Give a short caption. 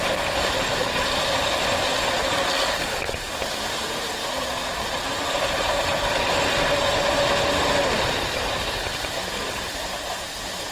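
Kawasaki X2 stand-up jet ski's two-stroke engine running under way.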